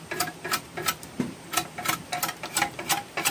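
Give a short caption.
Machete chopping into a thick green bamboo pole held upright on a wooden block, cutting a ring through it.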